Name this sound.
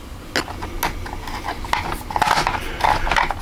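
keyboard case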